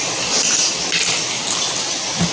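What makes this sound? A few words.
fork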